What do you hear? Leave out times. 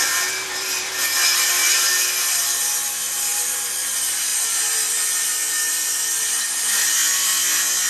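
Circular saw ripping lengthwise through a live-edge wooden slab, the motor running steadily under load with the hiss of the blade in the wood.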